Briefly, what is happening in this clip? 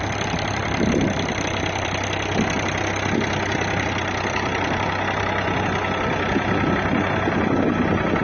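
Farmtrac 35 tractor's diesel engine running steadily while it pulls an 11-tine cultivator through dry soil.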